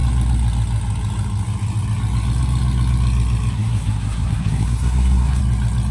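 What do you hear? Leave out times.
Supercharged LSA 6.2-litre V8 car engine idling loudly and steadily, with a deep, even exhaust note.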